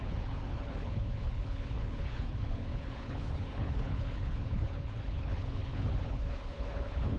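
Wind buffeting the microphone over the steady rush of a large waterfall pouring into the sea, with a tour boat's engine humming underneath; the hum drops away near the end.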